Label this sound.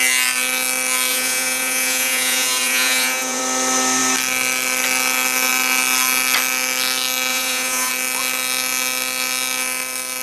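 planer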